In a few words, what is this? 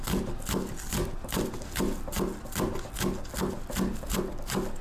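knife chopping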